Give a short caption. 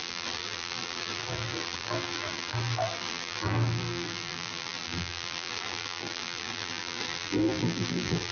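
Sliced mushrooms sizzling steadily as they fry in oil in a frying pan, stirred with a wooden spoon.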